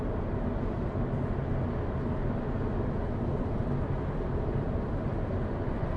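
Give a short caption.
Steady low rumble of tyres and engine heard from inside a car's cabin while it drives at moderate speed.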